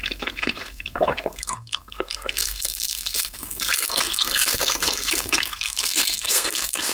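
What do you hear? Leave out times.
Close-miked crunching and chewing of crispy fried chicken: dense crackles of the fried crust breaking between the teeth.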